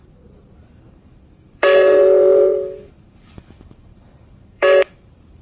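Two loud steady ringing tones with a bell-like ring: one lasting about a second that fades away, then a short one about three seconds later.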